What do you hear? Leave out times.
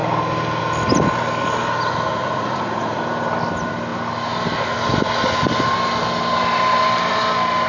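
John Deere 230C LC hydraulic excavator's diesel engine running steadily as the machine digs and swings.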